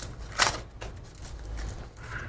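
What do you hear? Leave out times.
Light clicking and rustling of trading cards and a cardboard box being handled.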